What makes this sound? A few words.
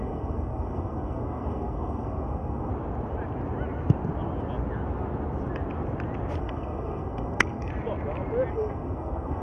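outdoor ambience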